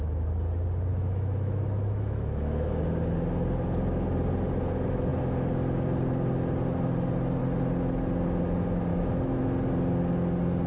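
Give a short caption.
Cessna 182's six-cylinder piston engine and propeller, heard from inside the cabin, running at a steady low idle while the plane taxis onto the runway.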